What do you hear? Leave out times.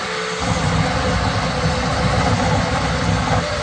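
Bambu Lab X1C 3D printer printing at its fast ludicrous speed: the stepper motors whine in quick rising and falling tones as the toolhead darts about, over the steady rush of the cooling fans.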